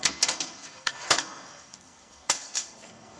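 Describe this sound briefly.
Metal hand tools and small parts clanking and clicking as they are handled and set down on a steel workbench.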